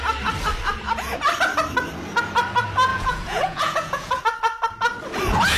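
Rapid, high-pitched laughing in a bathtub, then about five and a half seconds in a loud shriek over heavy splashing of bathwater.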